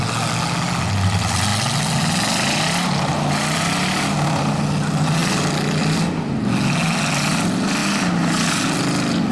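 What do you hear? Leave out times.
Several demolition-derby V8 engines revving up and down over and over as the cars reverse and charge. Now and then a hard crash of car bodies smashing into each other cuts through.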